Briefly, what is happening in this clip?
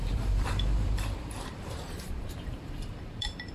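People eating from porcelain bowls with chopsticks: scattered light clicks of chopsticks against the bowls and small eating sounds.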